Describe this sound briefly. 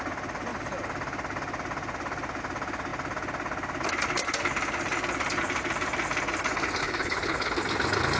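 Tractor engine running with its rear-mounted air compressor pumping.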